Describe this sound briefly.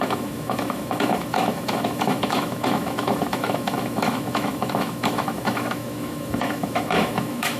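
Small precision screwdriver unscrewing the corner screws of a Sipura 3000 VoIP adapter's case: irregular light clicks and ticks of the bit turning in the screw heads and knocking against the case.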